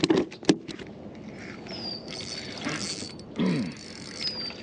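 A few sharp knocks in the first second, then a small geared mechanism whirring and clicking steadily, with a short falling squeak a little past the middle.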